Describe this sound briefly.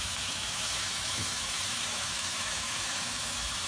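Hot oil sizzling steadily as french fries deep-fry in a pot of oil, with beef frying in a skillet beside it.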